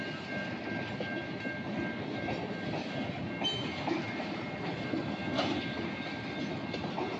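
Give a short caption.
Freight train cars rolling past, a steady rumble with wheels clicking over the rail joints.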